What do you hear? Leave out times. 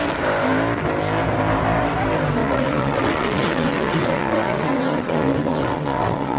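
Car engine revving hard while the car spins its tyres in burnouts and donuts, with the rear tyres squealing and skidding.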